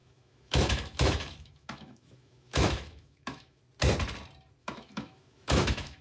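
Repeated heavy blows on a hand-held Bissell vacuum cleaner as it is smashed apart. There are five hard strikes about a second or so apart, each with a short crackling decay, and lighter knocks between them.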